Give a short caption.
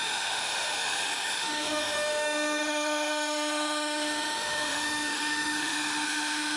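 Air-cooled 3 kW spindle of a CNC router running at high speed and cutting hardwood: a steady high whine over a constant hiss.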